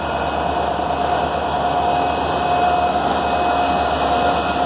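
Freight train's diesel locomotives passing close by at a grade crossing, engines running with a steady rumble and a steady high tone above it.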